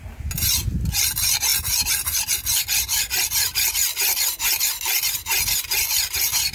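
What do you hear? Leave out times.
Steel cleaver blade being sharpened on a whetstone: quick, repeated scraping strokes of metal across stone.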